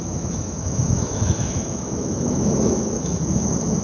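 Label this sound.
insects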